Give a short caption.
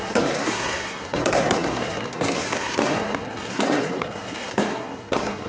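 Many fireworks and firecrackers going off in a continuous barrage of sharp bangs and crackling.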